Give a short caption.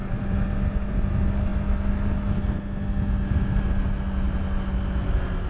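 Kawasaki Z400 parallel-twin engine running at a steady cruise, mixed with heavy wind rush on the camera.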